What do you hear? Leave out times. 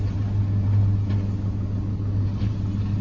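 A steady low hum, heard from inside a car, with a couple of faint crackles while power lines arc and burn in the distance.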